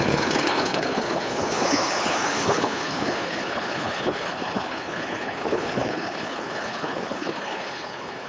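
A departing twin-engine jet airliner's engine noise, a broad rumble that fades steadily as the aircraft climbs away. Light scattered clicks and road traffic sit under it in the second half.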